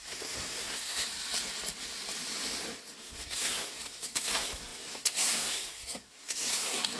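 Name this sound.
dry leaves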